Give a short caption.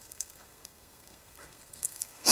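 Close-up chewing and biting of spicy pork trotter and rice eaten by hand: wet mouth sounds and many small clicks and crunches.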